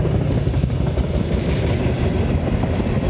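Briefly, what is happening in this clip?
Freight train of tank cars and boxcars rolling past close by: a loud, steady noise of steel wheels running on the rails.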